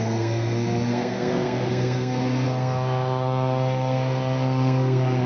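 Twin-turboprop plane taxiing, its engines and propellers running with a steady hum of several held tones that grow stronger and shift slightly in pitch about one and a half seconds in.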